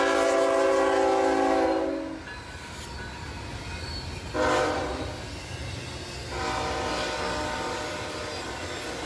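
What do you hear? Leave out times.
Air horn of a CSX ET44AH locomotive leading an approaching intermodal freight train.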